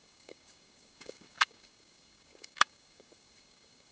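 A few light clicks and taps from handling a wooden fishing lure hanging by a small chain from its stand, the loudest about three seconds in.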